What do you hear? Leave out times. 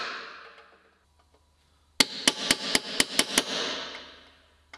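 Hammer strikes on sheet-steel body panels in quick bursts.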